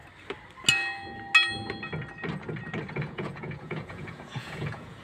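A bell-like metallic ring sounds twice, about two-thirds of a second apart, followed by a few seconds of light irregular clattering and knocking.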